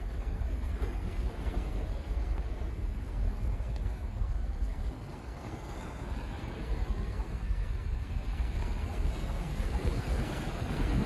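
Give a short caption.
Black Sea waves washing over a rocky shoreline, with wind buffeting the microphone in a steady low rumble.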